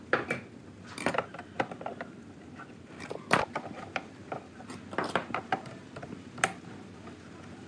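Scattered light metallic clicks and scrapes of a screwdriver and long-nose pliers working screws out of a sheet-metal case, in irregular bursts, the sharpest clicks about three and a half seconds and seven seconds in.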